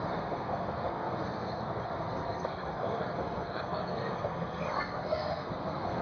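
Steady road and engine noise inside a car's cabin as it drives through a road tunnel.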